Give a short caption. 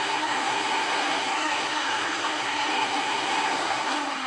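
Electric heat gun blowing hot air onto a lead jig head, heating it for powder coating: a steady rush of air with a low hum.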